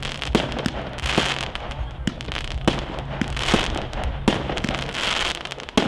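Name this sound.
fireworks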